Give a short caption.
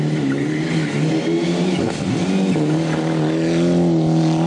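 Several rally cars driven hard through corners, one of them a Volkswagen Polo GTI R5: engines revving up and dropping back over and over through gear changes and braking, with tyre noise on the tarmac.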